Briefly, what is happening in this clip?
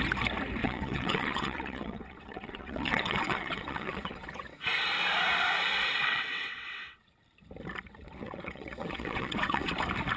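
Scuba regulator breathing underwater.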